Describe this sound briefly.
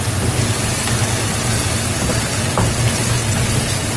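Shrimp paste (alamang) sautéing in oil and vinegar in a frying pan, a steady sizzle, while a wooden spatula stirs it, with a few light scrapes and taps of the spatula against the pan.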